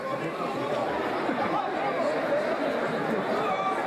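Speech only: several voices talking over one another in a steady stream of chatter.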